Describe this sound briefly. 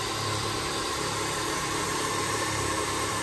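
Air-suspension bags on a lifted Ford F-450 dumping air with a steady loud hiss as the truck lowers, the engine idling underneath with a low hum.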